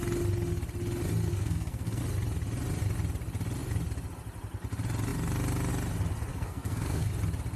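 Royal Enfield Himalayan's single-cylinder engine running as the sidecar outfit is ridden along.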